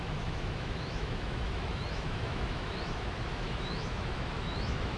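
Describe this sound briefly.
Steady rushing roar of a large monsoon-fed waterfall, with wind buffeting the microphone.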